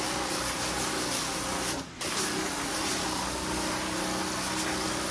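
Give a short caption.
Disinfectant sprayer running steadily: a motor or pump hum under a continuous hiss of spray.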